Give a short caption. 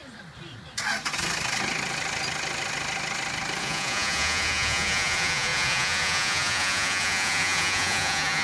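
Diesel engine of a Hyster H80FT forklift starting: a short crank.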